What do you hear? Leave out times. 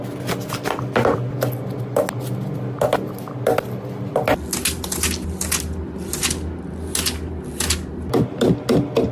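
Irregular clicks, taps and light clatter of computer parts being handled: an ASUS ROG motherboard's metal heatsink covers, its plastic box tray and RAM modules, over a steady low hum.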